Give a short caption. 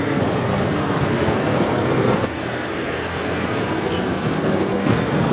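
Loud, steady rumbling noise of road traffic.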